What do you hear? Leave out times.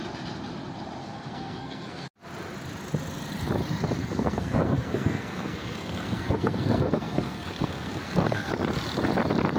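Loaded container trucks driving past on a road: a steady engine and tyre rumble.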